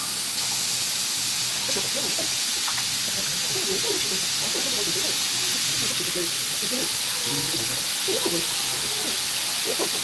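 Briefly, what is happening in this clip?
Sliced liver searing in a well-heated pan of olive oil and rendered fat: a steady, even sizzle.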